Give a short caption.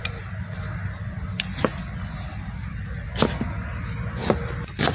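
Knife chopping red onions on a cutting board.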